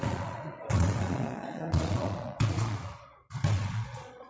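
Basketball bouncing on a gym floor: about six sharp, echoing bounces less than a second apart.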